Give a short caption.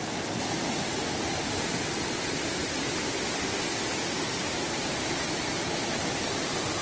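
Whitewater rapids of the Soča river rushing over rocks, a steady, even rush of water.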